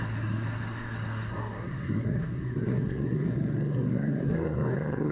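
Motorcycle engines running in a group at idle; about two seconds in the sound gets louder and rougher as more engine noise comes in.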